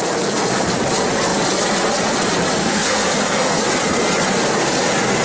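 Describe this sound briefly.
Helicopter running steadily and loudly, its rotor and turbine noise filling the sound.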